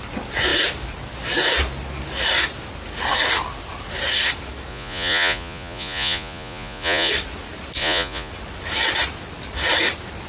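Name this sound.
file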